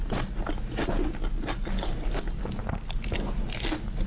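Close, crisp crunching and chewing as a person bites into and chews a crusty fried pastry, picked up right by a clip-on microphone, with many irregular sharp crackles.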